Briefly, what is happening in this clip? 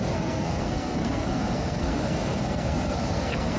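Steady rush of water spilling over a wide, low stone weir into a lake.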